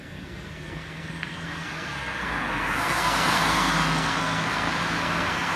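A car driving past close by: tyre and engine noise rising to a peak about three and a half seconds in, then easing slightly as it moves away.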